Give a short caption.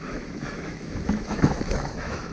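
Mountain bike descending a rough dirt and rock trail at race pace: continuous tyre noise on dirt with frequent knocks and rattles from the bike over rocks and bumps.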